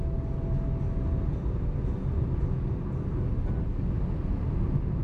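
Steady road and engine noise of a car cruising at highway speed, heard from inside the cabin: an even low rumble.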